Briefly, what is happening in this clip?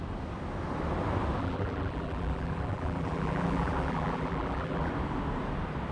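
Rush-hour road traffic on a city street.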